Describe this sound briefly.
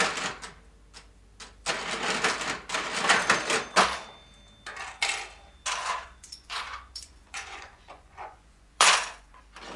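A 1969 keyboard-operated supermarket cash register being rung up again and again: keys struck, the mechanism clattering as it prints a ticket, the cash drawer opening with a ring of its bell, change handled and the drawer shut. Bursts of mechanical clatter come in clusters with short pauses between them, and a bell tone rings on after some of them.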